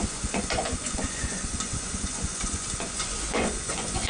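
Food frying in a covered non-stick frying pan: faint, steady sizzling and crackling. Two sharp knocks come near the end, the second with a brief ring.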